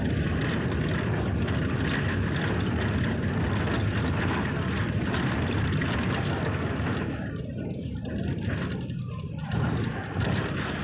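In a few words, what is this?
vehicle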